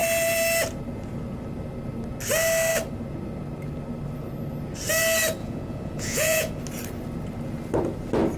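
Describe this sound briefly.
Powered surgical wire driver running in four short bursts at a steady speed as it drives a guide wire into bone.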